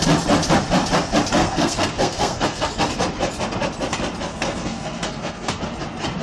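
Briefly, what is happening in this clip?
GWR pannier tank locomotive 9681, an 0-6-0 tank engine, working a train past.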